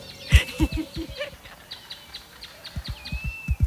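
A series of soft, low thuds in two irregular runs, after a couple of sharp clicks at the start, with faint bird chirps behind.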